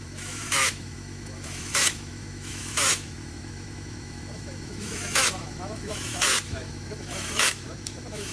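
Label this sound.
power driver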